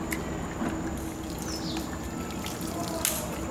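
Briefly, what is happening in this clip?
Hands handling a Halcyon semi-closed rebreather's fittings, valves and hoses.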